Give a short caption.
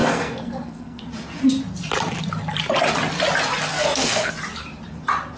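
Water splashing and sloshing in a plastic tub as a kitten moves and paddles in it, in irregular bursts.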